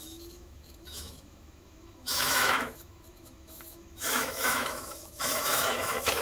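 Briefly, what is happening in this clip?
Turbo Racing 1:76-scale RC drift car being driven in short bursts, its tiny tyres sliding across the surface with a noisy rasp. There are about six runs.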